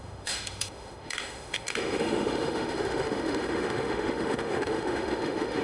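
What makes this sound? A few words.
torch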